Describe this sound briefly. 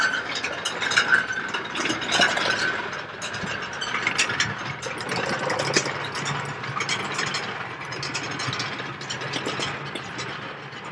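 A row of prayer wheels being spun by hand one after another, turning on their mounts with a run of irregular clicks and rattles.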